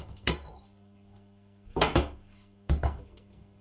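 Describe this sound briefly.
Steel workpieces being handled on a workbench: about ten separate irregular clinks and knocks of metal on metal, a few ringing briefly.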